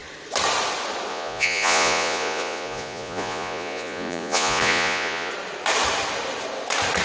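Badminton rally: rackets hitting the shuttlecock back and forth, a sharp crack about every second, each with a short echo.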